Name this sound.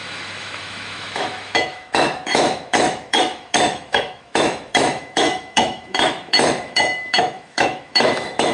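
mortar and pestle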